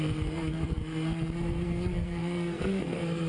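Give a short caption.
Go-kart engine running hard through a lap, its pitch climbing on the straights and dropping back as it slows for the corners, several times over.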